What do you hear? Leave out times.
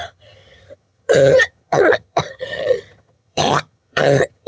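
A person's voice making short coughing, grunting outbursts, about ten in quick succession in three clusters: a plush character's pained coughs as it is punched.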